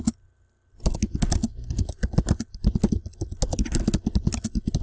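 Fast typing on a computer keyboard: a quick run of key clicks that stops for under a second near the start, then runs on steadily.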